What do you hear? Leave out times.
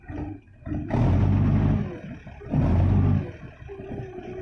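Heavy forklift engine.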